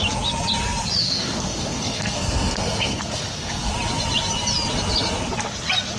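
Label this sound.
wild turkey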